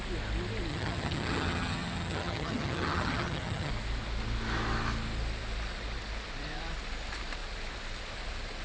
湳仔溝溪, 復興路二段, Daxi Dist. - In the stream
In the stream, Tourists, Traffic sound